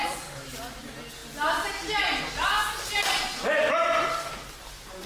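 Short, loud shouts from people during a HEMA fencing exchange, several separate calls, the loudest a little after the middle, echoing in a large sports hall. A sharp crack comes just before the loudest shouts.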